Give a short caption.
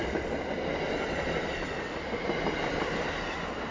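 Amtrak GE Genesis diesel locomotive sounding its air horn in four chord blasts, long, long, short, long: the grade-crossing signal.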